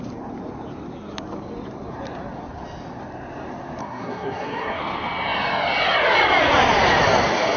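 Turbine engine of a large radio-controlled model jet making a fly-by: its whine grows louder from about halfway through, peaks near the end, then drops in pitch as the jet passes.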